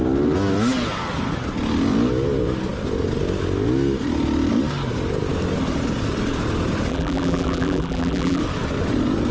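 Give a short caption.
Dirt bike engine being ridden hard off-road, the revs rising and falling over and over as the throttle is worked.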